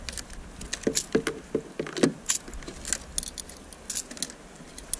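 Clicks, knocks and rattles of a landing net and fishing gear being handled on a kayak while a caught cuttlefish is taken out of the net, with a quick run of short squeaky knocks between one and two and a half seconds in.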